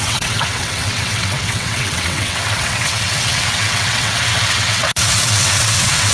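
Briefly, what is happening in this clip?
Cured pork, fish mint roots and green garlic sizzling in a hot wok while being stirred with a spatula.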